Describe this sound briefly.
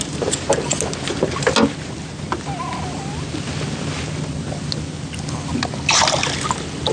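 A few sharp knocks on the small boat as the landing net is taken up.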